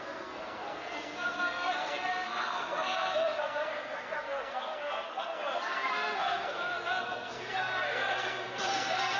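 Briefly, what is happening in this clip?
Several people shouting and calling out over one another in an echoing sports hall, with a few sharp claps or knocks among the voices.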